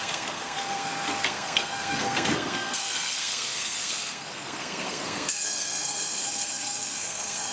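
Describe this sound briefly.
Sawmill machinery running as large timbers are sawn and moved on the carriage and rollers.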